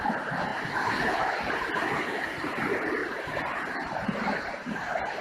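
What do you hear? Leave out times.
Niagara River white-water rapids rushing, a steady roar of churning water.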